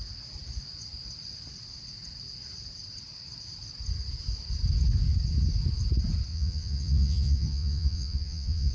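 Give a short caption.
Steady, high-pitched chorus of insects droning on one unbroken pitch.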